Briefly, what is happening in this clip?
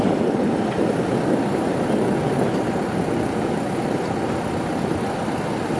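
Diesel engines of a Kobelco hydraulic excavator and a six-wheel dump truck running steadily.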